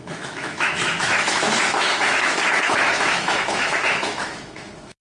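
Audience applauding: many hand claps swell in about a second in, then fade away and cut off suddenly near the end.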